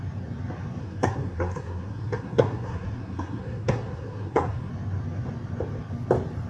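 A cardboard retail box being handled and opened by hand: about a dozen light clicks and taps of its flaps and cardboard, irregularly spaced.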